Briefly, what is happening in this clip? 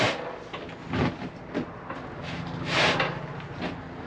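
Tabletop panels scraping and sliding across the bench and table frames as they are shifted into place, in several short strokes.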